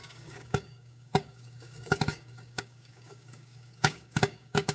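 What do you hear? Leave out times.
Popcorn kernels popping in hot oil in a popcorn machine's stainless steel kettle.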